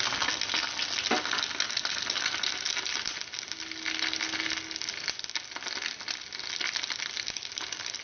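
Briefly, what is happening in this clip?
An egg frying in hot oil in a miniature frying pan over a tiny flame.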